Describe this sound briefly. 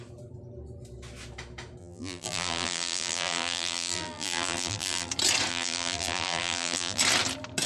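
Snail shells clattering against a metal wok and a metal spoon as they are stirred in coconut milk.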